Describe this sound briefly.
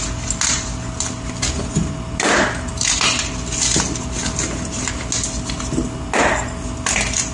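Compressed powder blocks, plain unscented cornstarch-type chalk, being crushed by hand.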